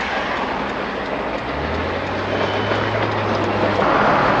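Road and wind noise inside a moving car driving alongside a passing Southern Pacific freight train. A low hum comes in about two seconds in, and the noise gets louder near the end.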